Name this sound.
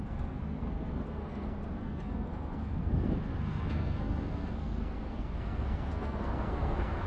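street traffic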